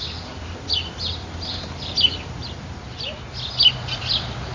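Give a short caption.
Small birds chirping repeatedly, short high notes that drop in pitch, over a low steady rumble.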